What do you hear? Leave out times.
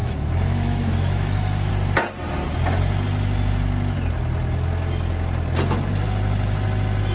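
Mitsubishi ME30 mini excavator's diesel engine running steadily while the hydraulics swing and lift the boom and bucket.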